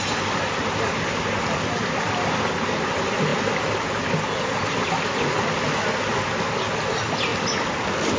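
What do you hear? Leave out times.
Fast-moving floodwater rushing and splashing around tree trunks, a steady hiss of water.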